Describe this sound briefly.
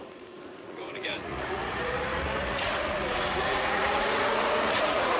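Two street cars, one a green McLaren 720S, accelerating hard side by side in a roll race.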